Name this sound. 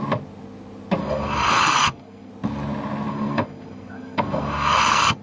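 ventilator motor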